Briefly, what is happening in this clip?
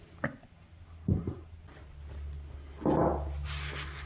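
A cloth rubbing finish into a maple and walnut mallet: continuous scuffing wiping strokes, uneven in rhythm.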